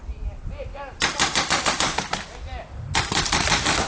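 Paintball markers firing in two rapid bursts of about a second each, around nine shots a second, the first a little over a second in and the second near the end.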